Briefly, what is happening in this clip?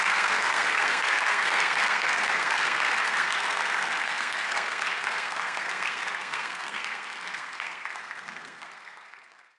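Audience applause after a concert.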